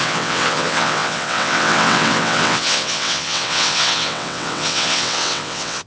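A garden hose jet spraying water onto an aluminum canoe hull, rinsing it: a loud, steady hiss and splatter of water on thin metal that cuts off suddenly about five and a half seconds in.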